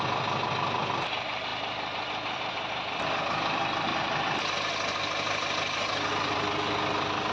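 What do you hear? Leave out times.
JCB 3DX backhoe loader's diesel engine idling steadily. The sound changes abruptly several times, getting louder and quieter in steps.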